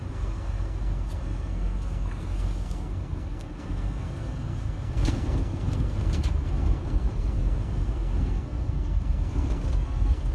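Semi truck's diesel engine and road noise heard from inside the cab while it drives slowly at town speed: a steady low rumble that grows a little louder about halfway through.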